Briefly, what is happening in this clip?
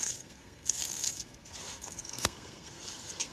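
Ice skimmer scooping slush and ice chips out of a fishing hole in the ice: a few short scraping swishes.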